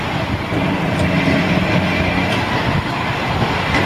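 Open-top double-deck electric heritage tram running on street rails as it approaches: a steady rumble of wheels and running gear, with a couple of faint wheel clicks.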